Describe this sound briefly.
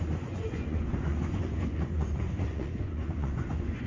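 Norfolk Southern coal train's coal cars rolling past close by: a steady, loud rumble, with the wheels clicking over rail joints in a repeating rhythm.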